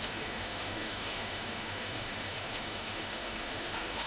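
Drilling machine running a roller burnishing tool in a 125 mm bore: a steady running noise with a low hum underneath and a few faint ticks.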